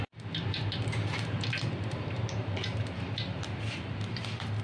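Green cardamom pods crackling in hot desi ghee, with scattered small pops and clicks over a steady low hum.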